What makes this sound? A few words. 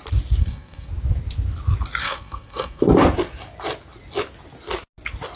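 chewing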